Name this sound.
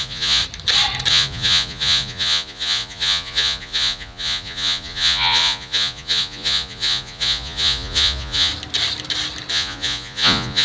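spray bottle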